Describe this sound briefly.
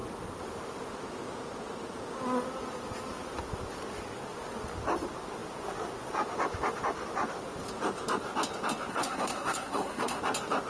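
Carniolan honeybees buzzing around the hives.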